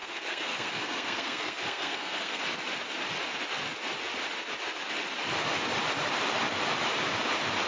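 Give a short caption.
Heavy rain pouring steadily onto grass and banana leaves.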